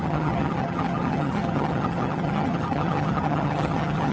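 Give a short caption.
Police car siren sounding a rapid rising-and-falling yelp, over the road and engine noise of the patrol car driving at speed.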